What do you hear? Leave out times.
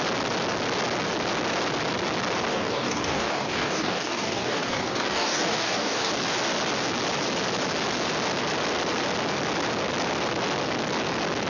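A moving car's steady wind and road noise, loud and unbroken, with wind blowing across the phone's microphone.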